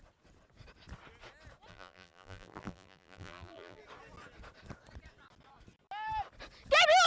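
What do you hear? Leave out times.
Outdoor football match sound: players and coaches shouting across a grass pitch, with scattered thuds of the ball being kicked.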